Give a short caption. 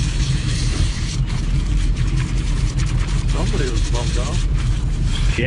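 Boat engine running with a steady low rumble, under hiss and scattered thumps from wind on the microphone.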